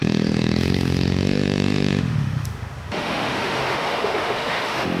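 Pit bike engine running hard at a steady, high speed as it tows a rider on a tube across a pond. About three seconds in, a loud, even rushing noise takes over, with the engine faint beneath it.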